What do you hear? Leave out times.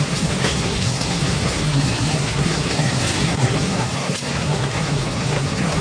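Tempura frying in hot oil: a steady, dense sizzle and crackle with a few sharper pops.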